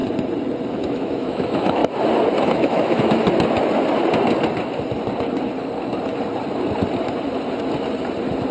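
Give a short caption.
Ride-on miniature railway train running along its track.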